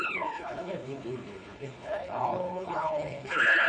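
A toddler crying and wailing in sobbing bursts, with a loud, high wail near the end.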